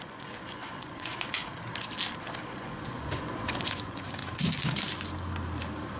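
Hercules beetle and giant stag beetle grappling on a bark log, making scattered sharp scratches and clicks as their claws and shells scrape over bark and the crinkly aluminium sheet around it. The loudest crackle comes about two-thirds of the way in, with a short low thud, as the stag beetle is thrown off the log.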